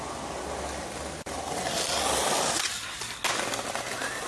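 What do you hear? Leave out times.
Skateboard wheels rolling over paving stones, growing louder.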